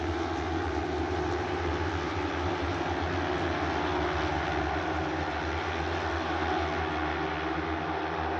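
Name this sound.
racing motorcycles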